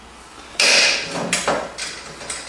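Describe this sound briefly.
Sharp metallic clanks and knocks from a straight screwdriver prying at a stubborn small V-band clamp on a turbo wastegate, a handful of strikes each ringing briefly.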